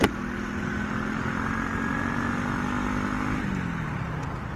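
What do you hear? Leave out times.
RX9 50 cc motorcycle engine running at steady revs under way.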